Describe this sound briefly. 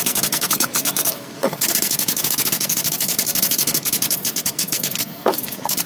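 Gravity-feed air spray gun spraying paint: a steady rattling hiss of air and atomised paint, cut off briefly several times as the trigger is released and pulled again.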